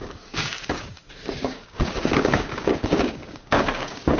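Plastic packaging crackling and clicking in irregular bursts as a vacuum-formed miniatures tray is handled.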